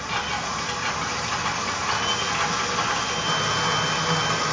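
Bowl-lift stand mixer running at medium speed with its whisk attachment whipping heavy cream: a steady motor hum with a faint high whine.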